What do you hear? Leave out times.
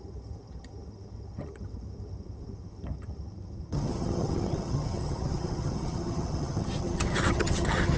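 Steady high-pitched insect chorus with a few faint clicks.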